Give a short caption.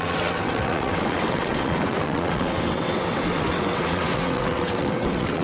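Ventrac 4500 compact tractor running steadily as it pulls a Ballpark Groomer through loose infield dirt, with a rattling clatter from the groomer.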